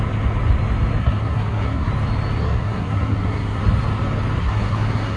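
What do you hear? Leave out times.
Steady low hum of a car's engine and cabin, heard from inside the car.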